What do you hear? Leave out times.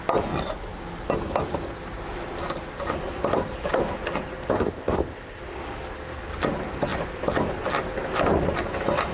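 Kitchen knife chopping sweet red pepper on a wooden cutting board: runs of quick blade strikes on the wood, broken by short pauses.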